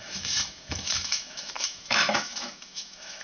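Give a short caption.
A sheet of paper being folded and creased by hand.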